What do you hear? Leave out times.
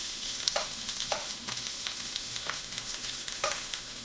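Dumplings frying in oil in a skillet, with a steady sizzle and scattered light clicks of metal tongs against the pan as they are turned.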